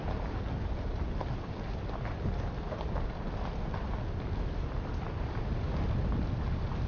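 Toyota Tundra pickup driving on a dirt forest road, heard from a camera mounted outside the truck: a steady low rumble of wind on the microphone and tyres rolling over dirt and gravel, with many small clicks and knocks. The sound cuts off abruptly near the end.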